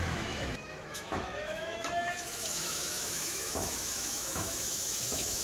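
Batter is poured from a ladle into a tin with holes in its base, standing in hot oil, and streams out into the oil and sizzles. A steady hiss sets in about two and a half seconds in, with a few light metal clinks.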